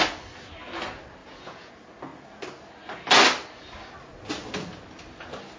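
Two brief scraping sounds about three seconds apart, with a few light knocks between them: handling noise at a top-loading washing machine.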